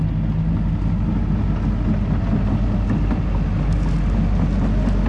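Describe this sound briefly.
Cat 313F excavator's diesel engine running steadily at an even pitch as the machine drives in.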